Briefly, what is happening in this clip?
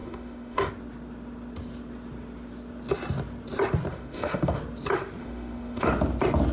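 Large kitchen knife chopping a red bell pepper on a wooden butcher-block board.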